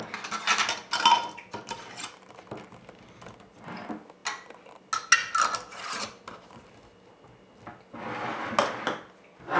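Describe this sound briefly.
A few separate knocks over a low steady hum.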